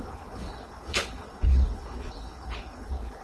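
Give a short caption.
A few dull thuds off-camera.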